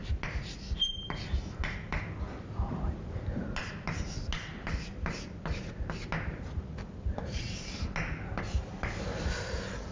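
Chalk writing on a blackboard: irregular sharp taps of the chalk against the board with short scratchy strokes between them, a longer scraping stroke about seven and a half seconds in.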